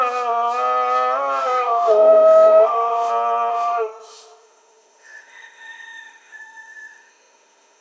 Bamako, Mali - Mosquée Mohamoud Dicko - Bamako
Bamako - Mali
Quartier de Badala Bougou
Mosquée Mohamoud Dicko
Appel à la prière de 4h30 AM